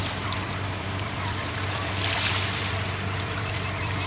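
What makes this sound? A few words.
ferry engine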